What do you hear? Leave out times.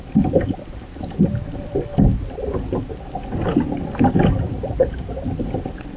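Muffled sloshing and irregular low thumps of seawater, heard through a camera held underwater beside a boat's hull.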